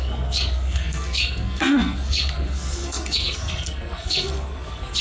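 Small birds chirping over and over over a low steady hum, and about two seconds in one loud, short squawk that drops sharply in pitch.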